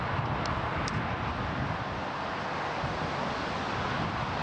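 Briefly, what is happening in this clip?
Twin-engined jet aircraft flying past.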